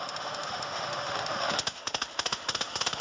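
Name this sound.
aircraft engine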